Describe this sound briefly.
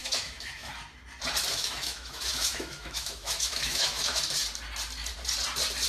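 Pugs panting and snuffling in excitement as the male courts and tries to mount the female, in hissy stretches broken by short pauses.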